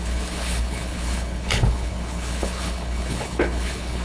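A few sharp plastic clicks and knocks from hands working the open ink-cartridge cover of a Brother inkjet printer, the loudest about one and a half seconds in, over a steady low hum.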